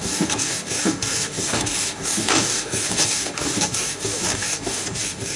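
Gloved hands working inside an EcoTank inkjet printer around the print head and the cloth beneath it: irregular rubbing and scraping with many light clicks of plastic parts.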